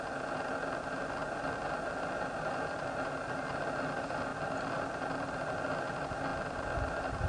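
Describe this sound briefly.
Steady mechanical hum made of several even tones.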